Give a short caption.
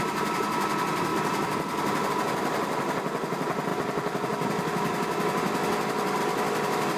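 Cabin noise of the original Batcopter, a Bell 47 piston-engined helicopter, in level flight: engine and rotor running steadily with a rapid, even chop, and a few steady whining tones over it.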